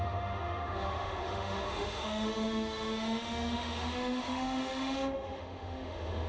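Bomber-class race car's engine, heard from inside the stripped cabin at racing speed. Its pitch climbs steadily as the car accelerates down the straight, then falls away about five and a half seconds in as the driver lifts for the turn, and the engine picks up again just before the end.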